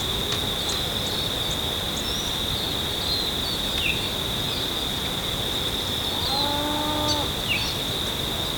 Soundscapes > Nature
Gentle Outdoor Ambience
Sorry about the handling noise at the very start of the clip. This clip was recorded on a Zoom H1N audio recorder, just next to a small river/creek. You can only just hear the water in this one, but I have uploaded another clip where the water noises are far more prominent. At one point you can hear a cow moo in the distance but that can be cut out. This will definitely seem like a boring clip but it is an effective clip for ambience.
Birds, Creek